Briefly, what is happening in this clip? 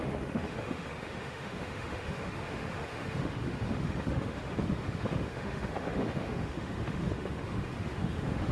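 Steady road noise from a vehicle travelling at highway speed: engine and tyre hum under a gusty low rumble of wind buffeting the microphone, with a faint steady whine on top.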